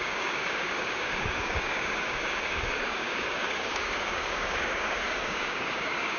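Shallow river rushing and splashing over rounded stones, a steady even rush of water.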